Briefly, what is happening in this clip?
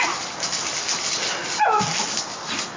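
Puppies at rough play.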